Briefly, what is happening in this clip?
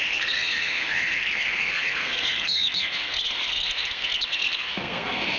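Many small birds chirping and twittering together in a dense chorus.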